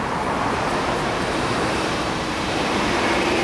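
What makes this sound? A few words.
road traffic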